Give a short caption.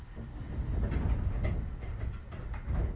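Compressed-air hiss aboard a JR East 205 series commuter car standing at the platform.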